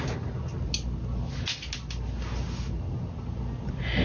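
A few light clicks and taps from handling a makeup brush and eyeshadow palette, spread over a couple of seconds, over a steady low hum.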